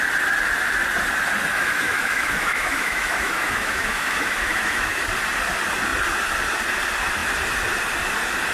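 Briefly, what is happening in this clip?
Small garden waterfall splashing steadily down a stone cascade into a pool.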